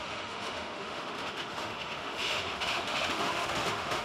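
Jet airliner engines on the runway, a steady, noisy rumble that swells louder about two seconds in with a rough crackle.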